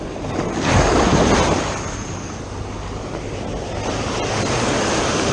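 Ocean surf washing and foaming close by, with wind buffeting the microphone; a wave surges loudest about half a second in, then the wash carries on steadily.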